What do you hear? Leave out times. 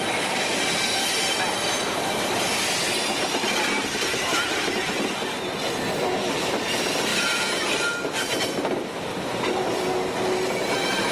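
Freight train on the move, heard from the diesel locomotive: a steady din of engine and wheels rolling on the rails, with brief squeals of wheels on the curve now and then.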